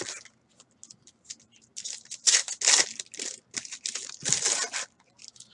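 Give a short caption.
Foil trading-card pack wrappers being torn open and crinkled by hand, in irregular bursts of crinkling with a few short pauses.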